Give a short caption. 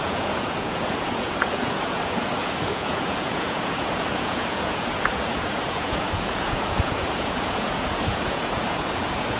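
Steady rushing of river water flowing over shallows, with a few faint short ticks.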